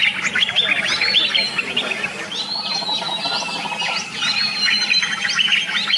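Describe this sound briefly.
Many birds chirping and calling at once, short high notes overlapping one another.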